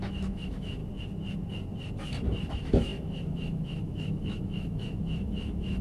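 Hands handling electrical wire and combination pliers: soft rubbing and handling noise with a sharp click about two and a half seconds in. Under it runs a steady high-pitched ticking, about four ticks a second, and a low hum.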